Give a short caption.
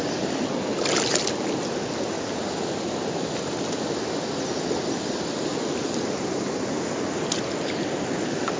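Fast, muddy river current rushing steadily, a constant full water noise.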